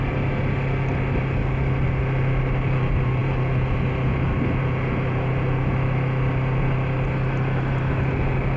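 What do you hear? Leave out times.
Yamaha MT-03 motorcycle engine running at low road speed.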